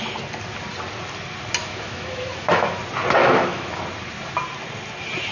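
Beef soup simmering in a frying pan on a gas burner, a steady bubbling hiss. A few sharp clinks of a utensil against the pan come through it, the loudest a little under three seconds in and another just after, followed by a short scraping rustle.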